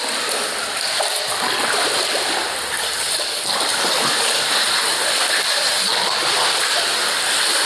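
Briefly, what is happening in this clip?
Kayak paddle strokes in the water: continuous splashing and dripping as the blades dip and lift, stroke after stroke.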